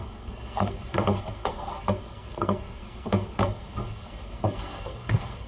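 Nylon slotted spatula scraping and tapping against a nonstick frying pan as sweet potato slices and abalone are gently stir-fried in a soy glaze, in irregular strokes about twice a second over a light sizzle.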